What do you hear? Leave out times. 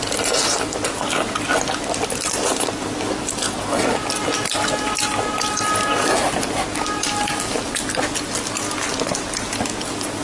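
Raw shrimp in chili sauce being peeled by gloved hands: shells cracking and pulling off with many irregular wet clicks and crackles.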